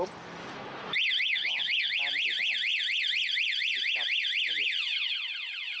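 Aftermarket motorcycle anti-theft alarm siren going off on a Honda MSX, set off by turning the ignition with a key the alarm treats as a fake. It starts about a second in, warbling rapidly up and down, then changes to a repeated falling tone near the end.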